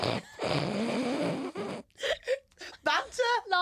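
A woman's voice making a loud, raspy, drawn-out vocal noise for about two seconds, followed by short pitched voice sounds.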